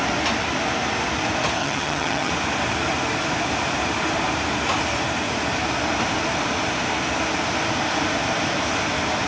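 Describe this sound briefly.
Automatic railway coach washing plant in operation: a steady, unbroken rush of water spray and running machinery as passenger coaches pass through the washer.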